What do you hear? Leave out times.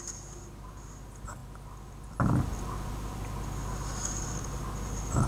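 Handling noise.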